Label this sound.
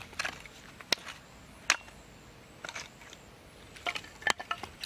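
firewood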